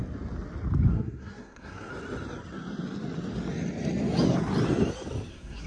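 Kyosho Mad Wagon 1/10 RC monster truck driving on loose dirt and gravel: its Castle 3200kv brushless motor whines up and down while the tyres scrabble on the dirt. It is loudest briefly about half a second in and again around four seconds in, as it passes close by.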